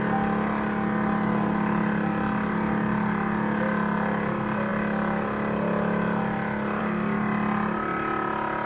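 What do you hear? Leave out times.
Small milling machine running.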